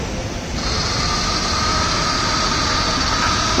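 Small electric motor of a model trash-collecting boat driving its paddle wheel, a steady faint whine that sets in about a second in over a steady hiss.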